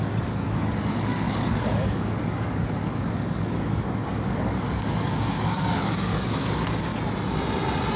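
DIY 'Baby Widow Maker' quadcopter flying overhead: the high whine of its brushless motors and propellers, with the pitch sweeping and the sound growing louder as it passes close near the end.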